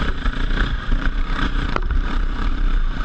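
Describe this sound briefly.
KTM 450 EXC dirt bike's single-cylinder four-stroke engine under way on a trail ride, revs rising and falling continually with the throttle and gear changes.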